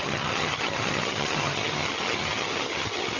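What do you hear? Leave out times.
Heavy rain pouring onto a street, with water running along it, as a steady hiss.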